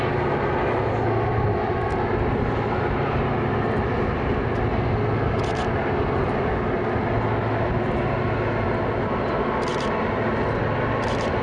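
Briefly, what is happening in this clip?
Loaded grain train rolling past with a steady rumble of wheels on rail and a few sharp metallic clanks.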